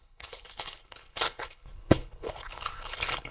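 Wrapper being torn and peeled off a plastic toy capsule ball, with crinkling and a few sharp plastic clicks as the capsule is opened.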